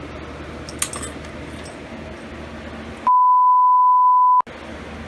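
A censor bleep: one steady high beep lasting just over a second, with all other sound cut out beneath it, covering a swear word. Before it, a steady low background hum and a single faint click about a second in.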